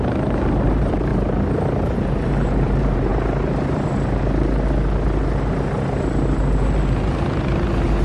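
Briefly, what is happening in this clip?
Helicopter in flight.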